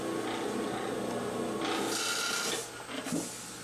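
Electric pottery wheel running steadily, with fingers rubbing on the wet clay of the spinning bowl. There is a short scraping rasp about two seconds in, then the sound dies away.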